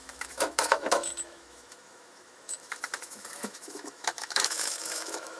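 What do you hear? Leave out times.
Clicks and knocks of a container being handled on a kitchen counter.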